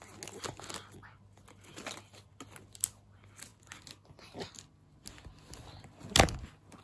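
Plastic toy animals and a plastic basket being handled: scattered light clicks, knocks and rustles, with one louder thump about six and a half seconds in.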